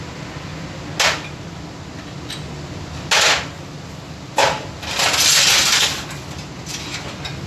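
Metal clunks and rattles as a PPR pipe socket-fusion welder's aluminium heating plate and brass dies are handled and laid into their steel carrying case: a sharp click, two heavy knocks, a longer scraping rattle, then a few light ticks.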